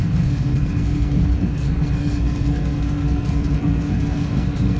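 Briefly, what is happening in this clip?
Inside the driver's cab of an NS DDZ double-deck electric train: a steady low rumble with a steady hum.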